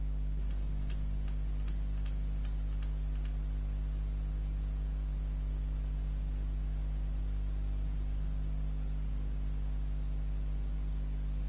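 Steady low mains hum made of several fixed tones, picked up by the recording microphone. A run of about eight faint ticks comes between about a half and three seconds in.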